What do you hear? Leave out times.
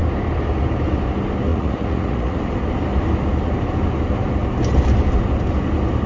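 DAF CF 480 lorry's straight-six diesel engine and road noise at a steady cruise: a constant low drone, with a few faint knocks now and then.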